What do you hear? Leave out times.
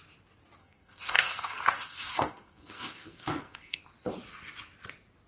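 Sheets of printed paper rustling and sliding as they are handled and repositioned, a string of short, faint scrapes.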